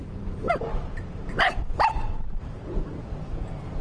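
A puppy barking three short, sharp times: once under a second in, then twice close together about a second later, over a steady low rumble.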